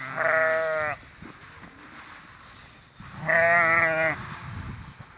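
Sheep bleating twice, each call about a second long; the second bleat comes about three seconds later with a wavering pitch.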